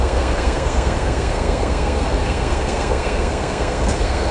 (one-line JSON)
{"title": "Morasko nature reserve - autumn in the forest ambience", "date": "2018-09-12 12:39:00", "description": "another spot in Morasko Nature reserve. trees and wind make a mesmerizing sound in the forest. stronger gusts bring down leaves and acorns, breaking branches. some traffic from the nearby road (roland r-07 internal mics)", "latitude": "52.48", "longitude": "16.90", "altitude": "135", "timezone": "Europe/Warsaw"}